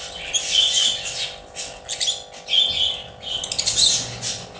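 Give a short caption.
Fischer's lovebirds chattering in a cage.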